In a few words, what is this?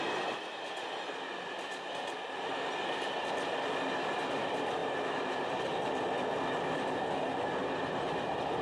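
train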